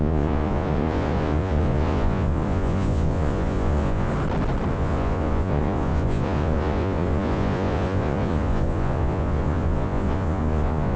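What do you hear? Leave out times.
Wind buffeting the microphone of a camera riding on a mountain bike going fast down a dirt and gravel downhill trail: a loud, steady rush of noise that never lets up.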